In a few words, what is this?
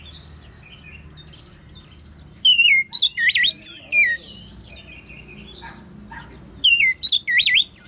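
thrush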